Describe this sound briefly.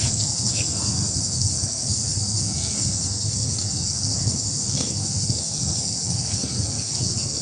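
Steady high-pitched chorus of insects, with a low hum beneath it and a few faint clicks.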